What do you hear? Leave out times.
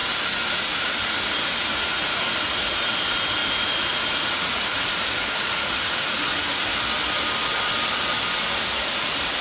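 Steady, loud hiss of running BCF yarn production machinery, even and unbroken, with a faint thin whine coming and going.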